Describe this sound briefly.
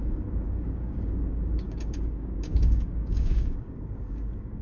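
Ford-based camper van driving on city roads: a steady low rumble of engine and road noise with a wavering engine hum that swells now and then, and scattered short knocks and rattles.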